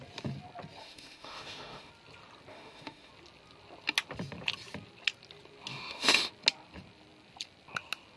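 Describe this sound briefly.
Someone eating rice and fried chicken by hand from a plate: scattered small clicks and scrapes of fingers and food against the plate, and chewing.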